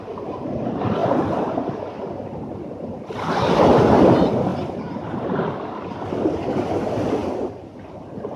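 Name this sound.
sea waves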